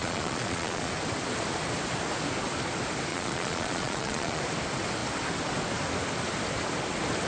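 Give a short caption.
Small waterfall on a rocky mountain stream pouring into a pool: a steady rush of falling water.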